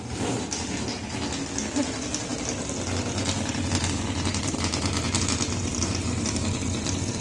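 A body lands on a large inflated air mattress with a thump. Air is then forced out through its small valve in one long, continuous, rattling buzz: a giant whoopee-cushion fart.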